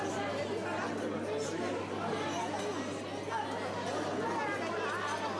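Crowd chatter: many people talking at once in a large room, a steady hubbub of overlapping voices.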